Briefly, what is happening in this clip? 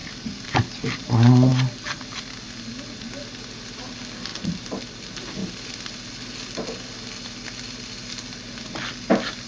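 Crosnes sizzling and spitting in hot coconut oil in a stainless steel frying pan, with scattered pops.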